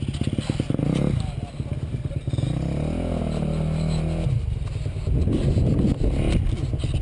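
Dirt bike engine running at idle, with a short rise and fall in engine speed around the middle.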